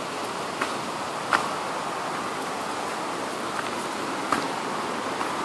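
Footsteps on a jungle path littered with dry bamboo leaves and twigs, with a few sharp snaps and crunches, over a steady hiss.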